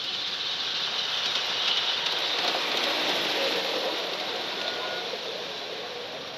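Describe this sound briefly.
Model trains running past on an outdoor garden-scale track.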